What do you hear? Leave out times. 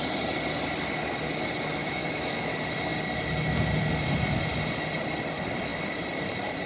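Twin turbofan jet engines of a Brazilian Air Force Airbus A319 taxiing.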